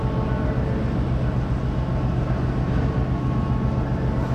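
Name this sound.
ship engine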